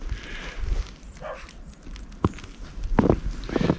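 A few soft, separate footsteps in snow, the clearest about halfway through and near the end.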